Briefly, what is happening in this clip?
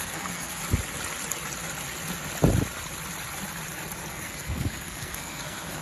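Muddy water of a debris flow rushing steadily over rocks and mud.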